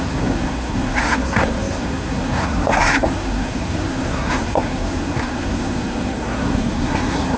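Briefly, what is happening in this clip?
Scattered light clicks and rustles of a gloved hand handling a plastic oil filter housing with its new paper filter, setting it down on cardboard.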